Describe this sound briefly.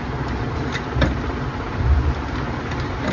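Handling noise: a few short sharp clicks.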